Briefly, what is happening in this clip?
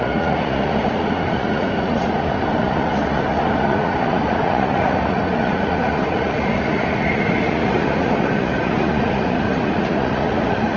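Train running at speed, heard from inside the carriage: a steady rumble and rushing noise with faint whining tones above it.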